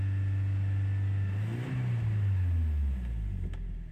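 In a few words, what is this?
truck engine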